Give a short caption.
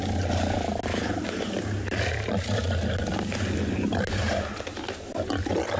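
Several lions growling and snarling continuously as they feed together on a warthog kill, with frequent sharp tearing and crunching sounds from the feeding.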